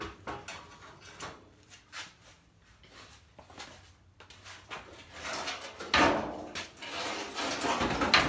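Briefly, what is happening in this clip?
Scattered knocks and clatter of metal being handled.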